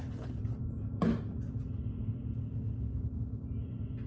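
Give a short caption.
A light click.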